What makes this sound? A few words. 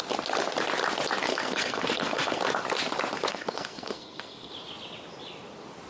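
applause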